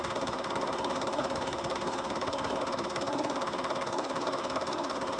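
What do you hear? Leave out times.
Film projector running with a steady mechanical clatter from its film-advance mechanism, as heard when a silent 8 mm home movie is played back and recorded.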